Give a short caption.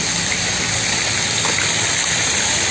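Steady splashing rush of a water jet from a Merlion statue fountain falling into a pond.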